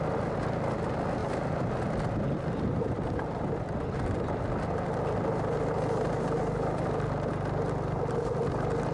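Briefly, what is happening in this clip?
Motorcycle engine running steadily at low speed, heard from on board the bike.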